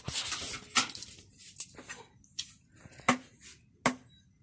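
Metal spoon stirring thick semolina dosa batter in a bowl: a wet scraping swirl in the first second, then three sharp clinks of the spoon against the bowl.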